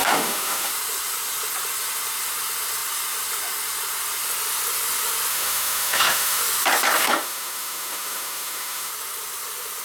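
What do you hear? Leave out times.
Steady hiss of water running.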